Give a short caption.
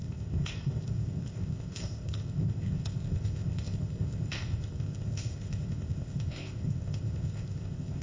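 Wood logs burning in a fireplace: a steady low rush of flame with scattered sharp crackles and pops.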